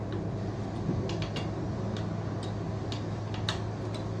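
Light, irregular clicks and ticks as the fixing screw on the side of a new WC pan's base is tightened down to the floor, the sharpest click a little before the end, over a steady low hum.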